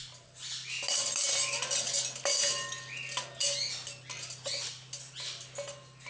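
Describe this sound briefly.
Macaw chewing and crunching on a hanging chew toy with its beak: a busy run of small clicks, cracks and rattles.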